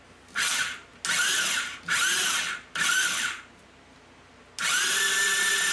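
The ATV's electric starter motor whines in five short cranking bursts, the last one the longest. Each burst rises in pitch as the starter spins up. The engine does not fire, so the hot-wired ignition connection has not worked.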